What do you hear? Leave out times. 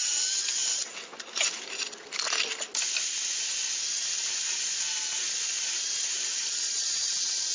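Aerosol spray can hissing in bursts as a suspension part is sprayed clean.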